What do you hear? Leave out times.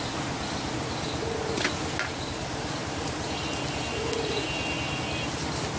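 A swarm of giant honeybees buzzing steadily around their smoked comb.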